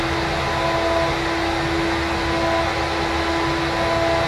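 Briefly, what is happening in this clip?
A CNC router running: a steady whir with a steady whine, and a higher tone that comes and goes several times.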